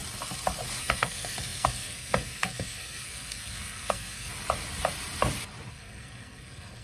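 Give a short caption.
Diced onion and carrot sizzling in hot oil in a nonstick wok while a wooden spatula stirs them, knocking against the pan over and over.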